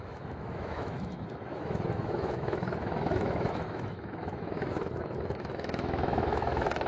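Bell Boeing MV-22 Osprey tiltrotor hovering in helicopter mode, its two proprotors and turboshaft engines running in a steady, loud drone with a rapid, even blade beat. It grows a little louder about two-thirds of the way in.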